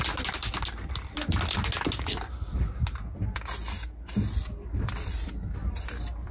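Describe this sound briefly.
An aerosol can of high-heat primer is shaken.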